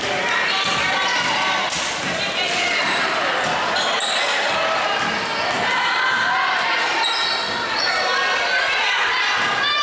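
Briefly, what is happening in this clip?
Basketball dribbling and bouncing on a hardwood gym floor during play, with the knocks of the ball and the players' running steps.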